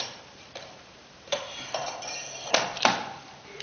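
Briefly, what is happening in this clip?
A few scattered clicks and knocks.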